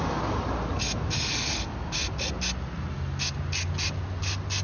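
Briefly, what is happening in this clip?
Aerosol can of brake cleaner sprayed in many short hissing bursts.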